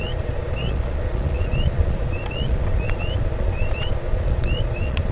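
A small bird chirping: short rising chirps, often in pairs, repeating about twice a second over a low rumble, with a few faint ticks.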